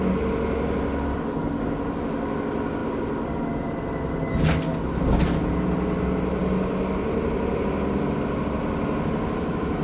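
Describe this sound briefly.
Inside the upper deck of a Transbus ALX400-bodied Dennis Trident double-decker bus on the move: engine and drivetrain running steadily, with a whine that glides up and down in pitch and a few sharp knocks and rattles.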